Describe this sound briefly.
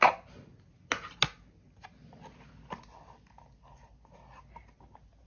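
A plastic tub of Stridex pads being opened and its pads handled: irregular clicks, taps and crinkly tearing.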